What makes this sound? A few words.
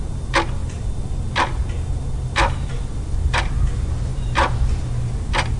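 clock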